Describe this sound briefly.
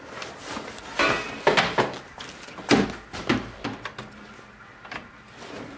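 A string of knocks, clicks and rustles as an opened stereo receiver and its power cord are handled.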